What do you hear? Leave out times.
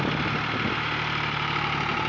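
Tractor diesel engine idling steadily.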